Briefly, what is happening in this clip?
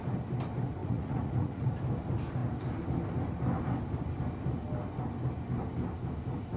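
JR East EV-E301 series battery-electric train running, heard inside the passenger car: a steady rumble of wheels on rail under the whine of its Mitsubishi IGBT VVVF inverter, whose tones shift in pitch now and then.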